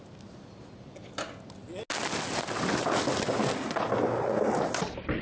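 Skateboard wheels rolling loudly on concrete, starting abruptly about one and a half seconds in, with sharp clacks of the board near the end.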